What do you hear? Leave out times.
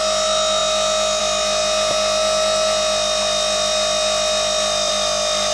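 Brushed (collector) electric motor running steadily at speed, with a constant whine.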